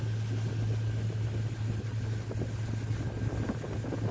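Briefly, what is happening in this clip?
Small motorboat's engine running steadily at speed, a constant low drone, with wind buffeting the microphone.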